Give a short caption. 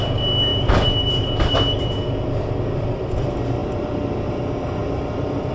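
Solaris Urbino 18 IV articulated bus with a 240 kW DAF diesel and Voith Diwa 6 automatic gearbox.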